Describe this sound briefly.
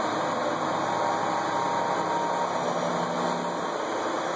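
Milling machine with an Avantec cutter rough-milling a crankshaft half-shell: steady machining noise of spindle and cutting.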